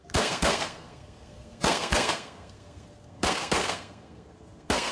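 Semi-automatic pistol fired in quick double shots, four pairs about a second and a half apart, each shot sharp and followed by a short echo.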